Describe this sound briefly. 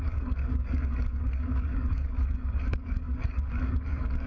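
Mountain bike rolling over a sandy, gravelly dirt track: a steady low rumble of the knobby tyre and frame vibration picked up right at the rear wheel, with small scattered clicks of grit and stones.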